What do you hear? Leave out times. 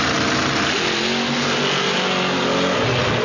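Race car engines.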